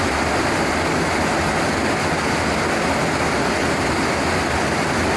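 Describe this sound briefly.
Steady rush of a fast river pouring over a low weir and running through shallow rapids.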